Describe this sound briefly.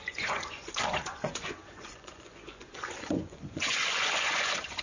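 Short scraping strokes and light knocks of a knife peeling and cutting vegetables.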